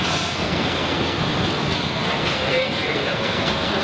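Steady, loud machinery din of a car assembly line, with faint voices in the background.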